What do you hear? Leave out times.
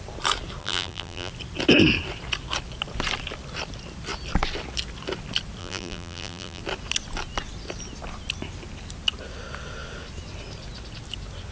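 Close-up chewing and crunching of a mouthful of raw winged bean with papaya salad: a run of crisp crunches and wet mouth clicks.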